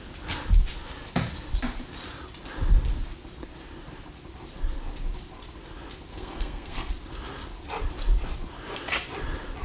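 A German Shepherd dog running about on a concrete shop floor during a game of fetch: irregular footfalls and soft knocks, the loudest about half a second in and about two and a half seconds in.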